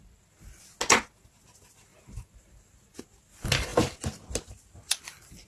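Makeup tools and products being handled close to the microphone: a few sharp clicks and short rustles, the loudest about a second in and a busier cluster around three and a half to four and a half seconds in.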